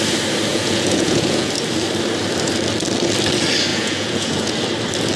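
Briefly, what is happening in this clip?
Road bicycle rolling along a road, picked up by a handlebar-mounted camera: steady tyre and wind rush.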